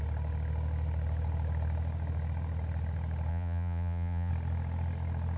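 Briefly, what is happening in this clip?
A small farm tractor's engine runs steadily under load as the tractor, on cage wheels, drags a leveling board through flooded paddy mud.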